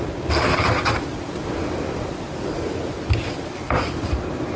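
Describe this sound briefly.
Chef's knife chopping a white onion on a wooden cutting board.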